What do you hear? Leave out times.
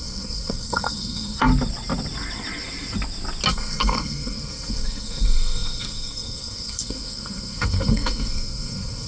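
Insects chirring steadily in two high-pitched bands.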